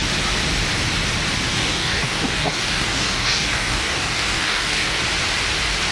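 Heavy thunderstorm rain pouring down in a steady, even rush, with a low rumble underneath.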